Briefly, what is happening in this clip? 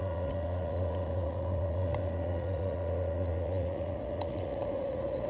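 A steady low mechanical hum with a faint, slightly wavering higher tone above it, and a few light clicks.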